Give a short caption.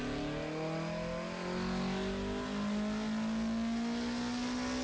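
Toyota 4A-GE twin-cam four-cylinder on individual throttle bodies running on a chassis dyno. After a few brief revs the engine settles low.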